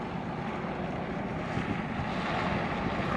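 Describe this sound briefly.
Open tube-frame kit car driven hard through turns, its engine running under load.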